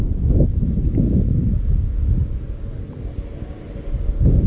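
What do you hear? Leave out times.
Wind buffeting a GoPro Hero5 Black's microphone during a slow ski run downhill, a rough, uneven rumbling noise with the skis sliding over snow underneath.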